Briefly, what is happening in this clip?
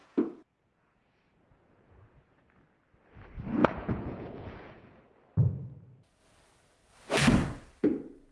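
A golf club swishing through and cracking a ball off a hitting mat, about five shots in all.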